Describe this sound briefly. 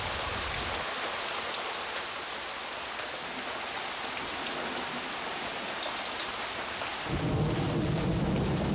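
Heavy rain pattering steadily on pavement, puddles and leaves.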